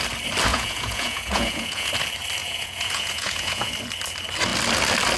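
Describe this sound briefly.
Loose plastic Lego bricks clattering and rattling against each other inside a plastic zip-top bag as it is handled and pressed shut, with the bag crinkling.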